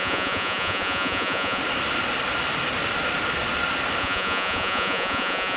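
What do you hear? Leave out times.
Hot-air plastic welding gun running, a steady blowing hiss with a constant high-pitched whine from its blower, held against bumper plastic during welding.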